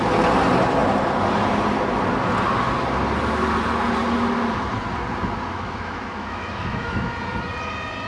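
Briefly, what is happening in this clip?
Scania double-decker bus engine running as the bus approaches, with a whine that rises in steps.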